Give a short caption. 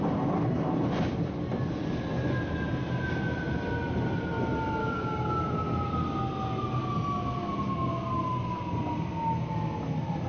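Tokyo Metro 17000 series train's Hitachi SiC-VVVF inverter and traction motors heard from inside the car over steady wheel-on-rail running noise.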